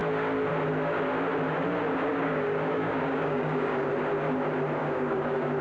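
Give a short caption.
Four-engine modified pulling tractor (Papa Bear 3) running flat out under load as it drags a weighted sled down the track: a loud, steady engine note that holds one pitch throughout.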